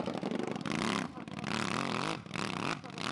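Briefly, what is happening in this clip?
Dirt-bike engine revving hard under load on a steep hill climb.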